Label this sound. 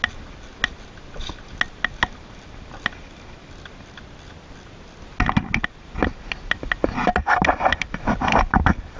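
airsoft gun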